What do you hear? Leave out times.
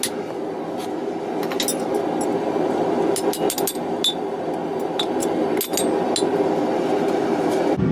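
Hand hammer striking a red-hot 3/4-inch mild steel bar on an anvil: sharp, irregular blows, some single and some in quick runs of several, over a steady background rumble.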